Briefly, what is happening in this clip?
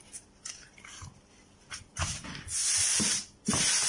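Light knocks and rubbing as a steam iron and a cloth are handled.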